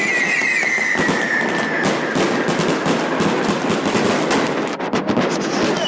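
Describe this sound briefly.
Fireworks and strings of firecrackers going off in a dense, continuous crackle.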